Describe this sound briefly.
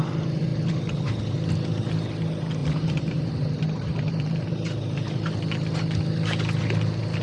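Boat motor running steadily, with irregular water splashing as a hooked king salmon thrashes at the surface.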